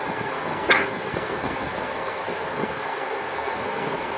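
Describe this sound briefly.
Bicycle rolling along a paved road: steady road and wind noise with a constant hum.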